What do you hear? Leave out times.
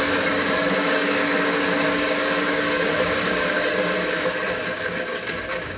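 Hedone Honne electric coffee grinder running, grinding coffee beans into a portafilter: a steady motor hum with the rush of the burrs.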